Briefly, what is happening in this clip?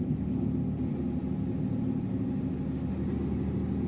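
Diesel passenger train running, heard from inside the carriage: a steady engine drone over the rumble of the wheels on the rails, its pitch shifting a little now and then.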